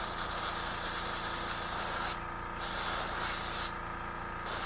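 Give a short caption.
Gravity-feed airbrush spraying paint in repeated short bursts, a hiss that starts and stops each time the trigger is pressed and released.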